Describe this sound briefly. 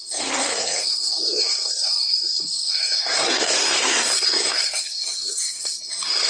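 Night insects trilling steadily at two high pitches, with a few brief bursts of rustling and handling noise.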